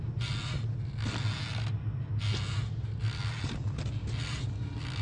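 A pushed trolley rolling, its wheels creaking and rattling in an even rhythm of about two strokes a second over a steady low rumble.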